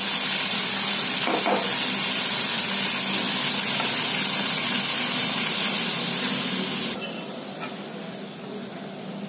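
Whole chickpeas with their tempering sizzling in oil in a kadai, a steady hiss that cuts off suddenly about seven seconds in.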